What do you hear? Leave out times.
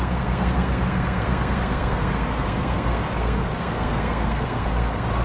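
A 2005 ComfortStar central air conditioner's outdoor condensing unit running just after startup: a steady low hum with fan noise over it.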